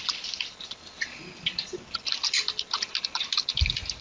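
Computer keyboard typing: a few keystrokes at first, a pause of about a second and a half, then a quick, dense run of keystrokes through the second half.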